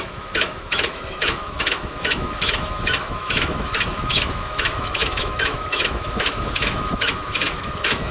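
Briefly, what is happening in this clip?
FarmDroid FD20 field robot working a crop row.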